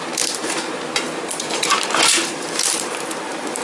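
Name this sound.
plastic film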